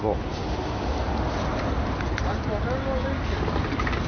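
City street background noise: a steady low rumble, with a few faint clicks and a distant voice near the end.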